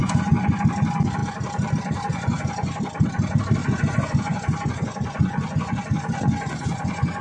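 Small boat engine running steadily, a fast even beat of firing pulses with a thin steady whine over it.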